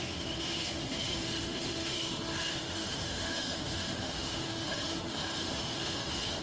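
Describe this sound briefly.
Steady rushing and splashing of turbulent water churning in a large open concrete treatment tank, with a faint steady hum underneath.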